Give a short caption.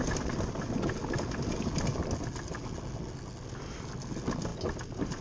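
TM Racing MX250 dirt bike coasting downhill with its engine off: tyres crunching over dirt and rocks, with the bike rattling and frequent knocks over bumps.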